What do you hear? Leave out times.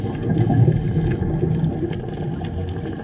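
Muffled underwater noise picked up through a waterproof camera housing.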